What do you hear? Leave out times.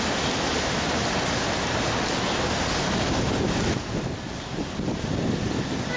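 Wind buffeting the microphone over city street noise.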